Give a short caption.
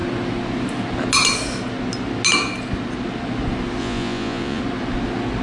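Metal chopsticks clinking against a ceramic dish.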